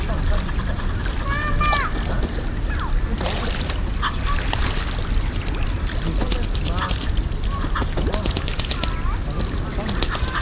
Birds bathing in the only ice-free spot in the Hofvijfer. Binaural recording.
25 December 2010, 14:00